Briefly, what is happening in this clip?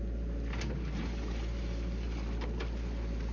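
Compact excavator's diesel engine running steadily while the bucket digs, with bursts of scraping and a few sharp knocks as it works through wet mud and dam debris.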